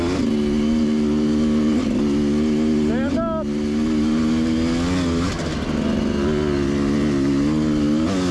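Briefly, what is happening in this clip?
Dirt bike engine running under way at trail speed, its pitch rising and falling with the throttle.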